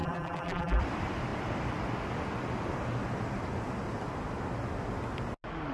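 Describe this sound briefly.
Steady rush of a rocky mountain river running over rapids.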